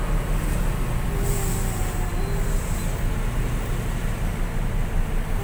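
Truck on the move: a steady low engine rumble with road noise, and a brief hiss about a second in and again near the end.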